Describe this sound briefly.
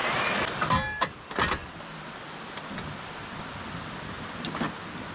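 Rushing stream water.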